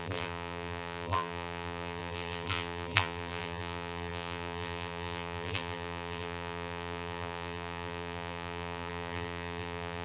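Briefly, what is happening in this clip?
Steady hum of room ventilation or air conditioning, with a handful of short, light clicks and taps scattered through it.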